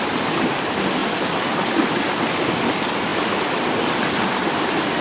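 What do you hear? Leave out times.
River water flowing in a steady, even rush.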